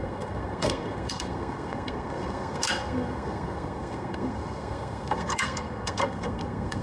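A handful of sharp clicks and taps of a hand tool and fittings on the refrigerant line service valves of an electric truck APU, as the valves are opened and capped. The loudest come about a second in, about three seconds in and near the end.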